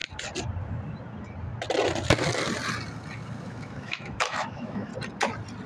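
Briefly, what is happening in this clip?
Skateboard rolling on pavement.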